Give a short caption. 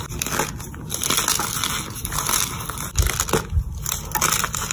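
Hands squeezing and crushing gym chalk blocks packed in cornstarch. The cornstarch squeaks and crunches, and the chalk crumbles, in repeated irregular squeezes.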